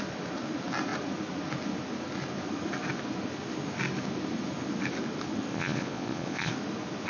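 Felting needle jabbing loose wool into a felt base, giving small irregular ticks about once a second, the two loudest near the end.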